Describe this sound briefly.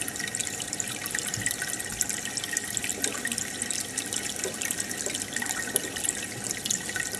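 Aquarium water bubbling and splashing steadily, the fine crackle of air bubbles and filter outflow breaking at the surface.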